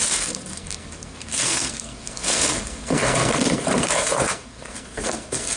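Plastic packaging wrap crinkling and rustling in irregular bursts as wrapped vacuum cleaner parts are handled.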